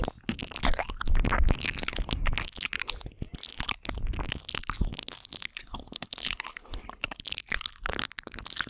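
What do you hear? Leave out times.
Wet ASMR 'ear eating' mouth sounds made right at a binaural microphone: rapid smacking and clicking of lips and tongue.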